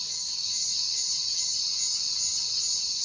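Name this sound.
insects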